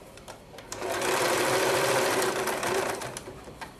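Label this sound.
sewing machine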